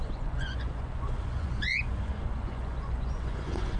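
Cockatiel calling in an aviary: a short call about half a second in, then a louder rising call about two seconds in.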